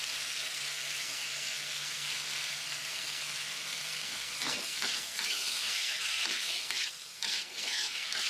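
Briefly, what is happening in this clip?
Sliced banana stem stir-frying in a wok: steady sizzling, with a metal spatula scraping and knocking against the pan in repeated bursts of stirring.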